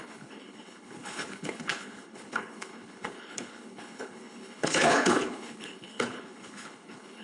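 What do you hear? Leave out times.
Yellow plastic tub knocking and scraping on a hardwood floor as a toddler stands and shifts in it: scattered small bumps and scuffs.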